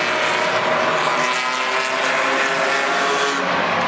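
A field of enduro race cars running laps on an oval track: a steady blend of many engines, with several engine tones over a broad wash of noise.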